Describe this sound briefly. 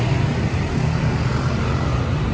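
Steady low rumble of a road vehicle on the move: engine and road noise.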